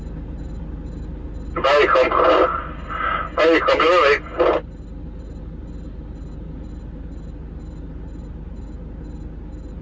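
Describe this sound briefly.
A steady low engine rumble that holds level throughout, heard from inside a vehicle.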